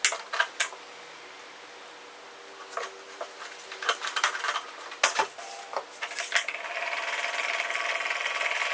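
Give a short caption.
Plastic jugs and cups clicking and knocking as they are handled on a work table.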